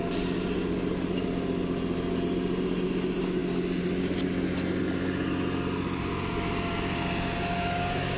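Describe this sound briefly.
Farm tractor diesel engines running under load while pushing and packing chopped maize silage, a loud steady drone whose pitch shifts with the work.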